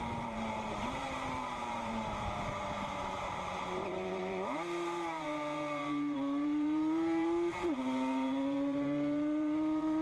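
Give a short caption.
A 1976 Yamaha RD 250's air-cooled two-stroke twin, racing at high revs near 10,000 rpm. Its pitch sags and climbs through the lap.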